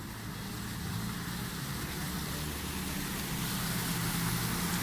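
Motorcycles riding through ankle-deep floodwater, their engines running under the hiss of splashing water. The sound grows louder as they come near.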